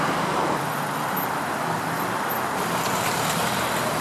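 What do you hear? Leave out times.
Slow-moving cars passing close by.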